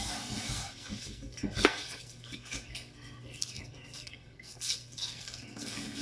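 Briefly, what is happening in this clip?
Kitchen knife slicing onions on a wooden cutting board.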